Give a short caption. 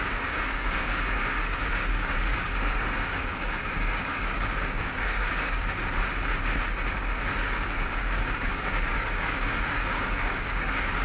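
Steady wind rush and road noise over the Honda CBF500 motorcycle's engine cruising at speed, picked up by a helmet-mounted camera.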